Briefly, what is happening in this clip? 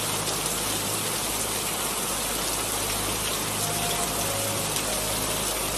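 Steady rain falling.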